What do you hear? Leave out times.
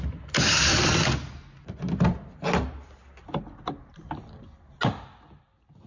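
Plastic interior trim panels being pried off with a trim removal tool: a string of sharp clicks and knocks as the retaining clips pop and the panels shift.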